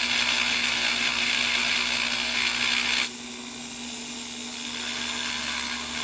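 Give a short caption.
Dremel rotary tool running steadily with a fine burr bit, grinding the molded trim off a small die-cast metal car body.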